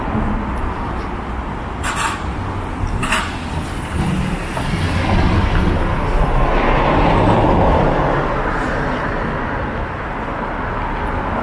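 Street traffic: a vehicle passes, loudest a little past the middle, over a steady rumble. Two short, sharp high sounds come about one and a half and three seconds in.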